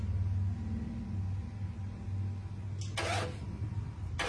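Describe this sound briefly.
Ford 302 small-block V8 in a 1987 Ford Ranger running on a cold start.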